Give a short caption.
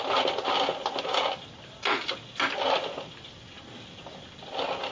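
Metal spatula scraping and spreading meringue, scooping it from a glass dish.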